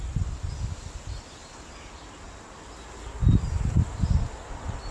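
Outdoor garden ambience: irregular low gusts of wind on the microphone, strongest about three and a half seconds in, with faint bird chirps. The cricket ball rolling across the grass makes no clear sound of its own.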